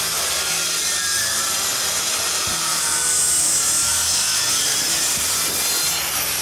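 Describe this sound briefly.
Festool TS 75 EQ plunge-cut track saw running and cutting steadily through a thick laminated wood block along its guide rail.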